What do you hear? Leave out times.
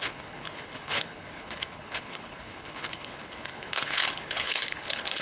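Layers of a 3x3x4 fully functional cuboid twisty puzzle being turned by hand.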